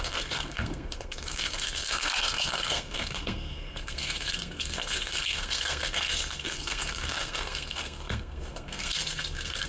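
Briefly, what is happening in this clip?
Foil wrappers of 2015 Topps Chrome Football trading-card packs crinkling and being torn, and the cards being handled and shuffled.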